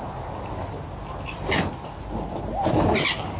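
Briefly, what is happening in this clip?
Feral pigeons' wings flapping in short bursts as they land and take off, with three sharp knocks on the table.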